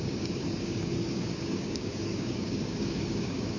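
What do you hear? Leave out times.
Steady cabin noise of a passenger jet descending low on approach, heard from a window seat over the wing: a continuous rumble of engines and airflow with a steady hum through it.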